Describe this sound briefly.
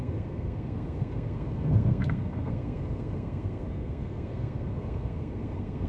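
Storm wind and surf heard as a steady low rumble from inside a car.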